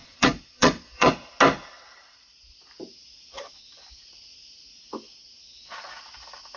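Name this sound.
hammering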